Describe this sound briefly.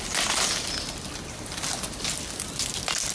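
Chickens scratching and pecking in dry leaf litter: faint, irregular rustles and crackles.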